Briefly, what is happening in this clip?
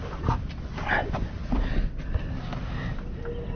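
Wind buffeting the microphone in a steady low rumble, with a few short knocks and clinks from the anchor chain and gear being handled on the boat, and faint, indistinct voices.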